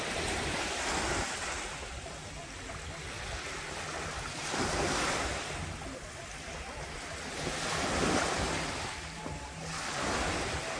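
Small bay waves lapping and washing up onto the beach, swelling about every three seconds, with wind buffeting the microphone as a steady low rumble.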